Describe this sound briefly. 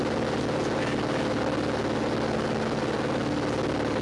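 Diamond DA20 Eclipse's four-cylinder Continental engine and propeller running steadily in flight, heard as a loud, even drone inside the cockpit.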